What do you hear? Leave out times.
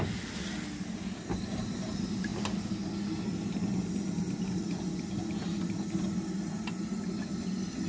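Ivatt Class 2 2-6-2T steam tank locomotive moving slowly, with a steady hiss of steam that grows louder over the stretch and a few sharp metallic clanks.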